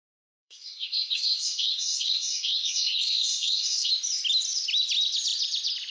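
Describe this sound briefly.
Birds chirping.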